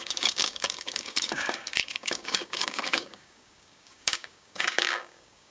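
Handling noise on a workbench as small metal screws and amplifier parts are picked up and moved: a run of rapid clicks and rattles for about three seconds, then a single sharp click and a short rub near the end.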